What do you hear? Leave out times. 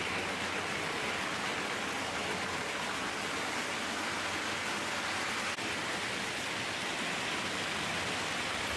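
OO gauge Class 66 model diesel locomotive running on its track: a steady rolling rush of wheels on rail with a low motor hum.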